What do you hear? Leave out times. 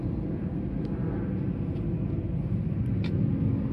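Low, steady rumble of a car engine running, with a few short clicks scattered through.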